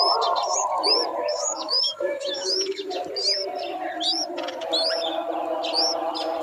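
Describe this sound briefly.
Bulbul nestlings begging.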